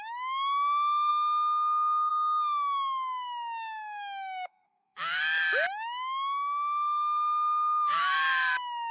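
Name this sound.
siren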